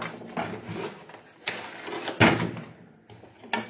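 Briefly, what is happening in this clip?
Plastic case and front cover of an APC Back-UPS being handled, turned over and set down on a wooden table: a run of knocks and clicks.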